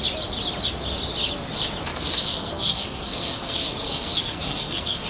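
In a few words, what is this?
birds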